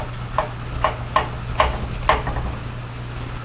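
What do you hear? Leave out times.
Chef's knife slicing garlic cloves on a wooden cutting board: sharp knocks of the blade hitting the board.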